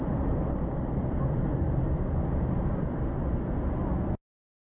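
Boeing 747-400 freighter's four jet engines at take-off thrust as it climbs away: a loud, steady, low rumbling jet noise that cuts off abruptly about four seconds in.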